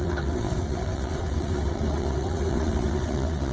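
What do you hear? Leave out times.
Engine of a lifted off-road truck idling steadily, a low, even hum.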